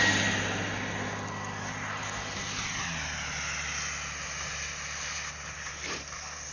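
An engine passing by, loudest at the start and fading over the first two seconds into a steady low hum.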